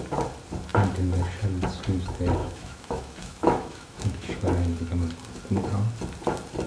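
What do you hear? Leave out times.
Sliced shallots and dried Kashmiri chillies sizzling in hot oil in a pan while being stirred, with frequent short scraping strokes against the pan.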